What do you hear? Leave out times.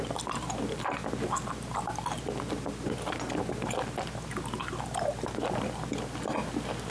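Open-mouthed chewing of sticky Swedish candy, including black licorice: irregular smacking and clicking as the chewy sweets stick to the teeth.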